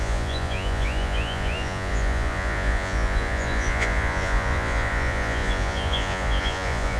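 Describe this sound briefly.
Outdoor ambience: a steady background rush with small birds chirping and twittering on and off throughout.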